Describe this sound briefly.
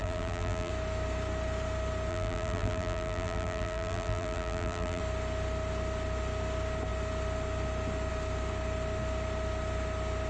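Timberwolf Alpha 6 hydraulic log splitter's engine running steadily at an even speed, with a constant high whine over the engine note.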